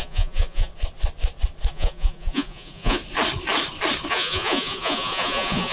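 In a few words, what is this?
sieve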